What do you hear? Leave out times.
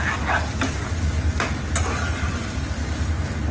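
A spoon stirring and scraping fresh-turmeric (haldi) sabzi frying in ghee in a kadhai, over a light sizzle.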